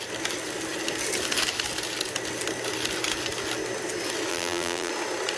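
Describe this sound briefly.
Toy upright vacuum cleaner running steadily over carpet, with scattered clicks and rattles as small plastic beads and sequins are sucked up into its canister.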